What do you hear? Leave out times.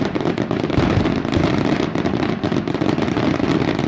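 Fireworks display in a dense, continuous barrage: aerial shells bursting one on top of another with crackling, the booms running together without a break.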